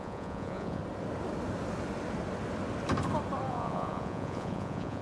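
Wind on the microphone over open ocean water with waves breaking on a reef, a steady rushing noise, with one sharp knock about three seconds in.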